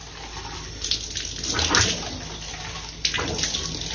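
Shower water spraying onto a dog's coat and splashing on the bathtub floor, growing louder in two surges, about a second in and again about three seconds in.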